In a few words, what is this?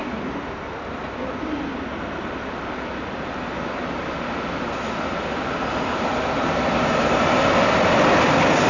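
train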